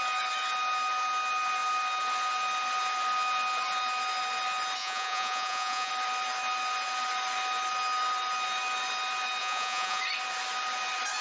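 Metalworking machine cutting metal, running steadily with a high whine over a rough hiss.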